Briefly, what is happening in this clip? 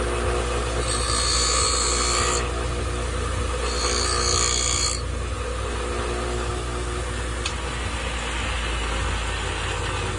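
Bench grinder motor running with a steady hum.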